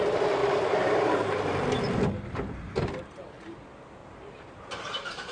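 A motor running steadily for about two and a half seconds, then cutting off, followed by a single knock a little later.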